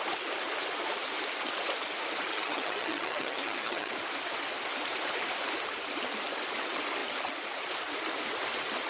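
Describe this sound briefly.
Steady rushing of flowing stream water: an even, unbroken wash of sound that holds the same level throughout.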